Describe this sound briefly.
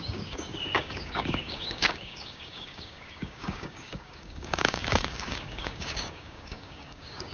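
Sparse footsteps and a horse's hoof steps on dirt, heard as scattered soft knocks, with faint bird chirps here and there.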